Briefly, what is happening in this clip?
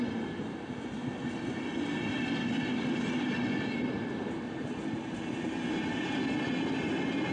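Freight train passing close by: the locomotive approaches and goes past with a steady tone.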